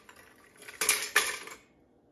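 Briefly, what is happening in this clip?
Ice cubes scooped from a stainless steel ice bucket and dropped into a metal cocktail shaker, clattering.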